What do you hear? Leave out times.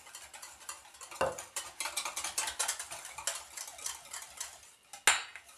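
A wire whisk beats a thin emulsified salad dressing in a stainless steel bowl.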